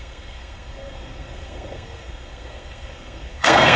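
A single M1 Garand rifle shot near the end: a sudden sharp report with an echo that trails off slowly. Before it, only a quiet, steady outdoor background.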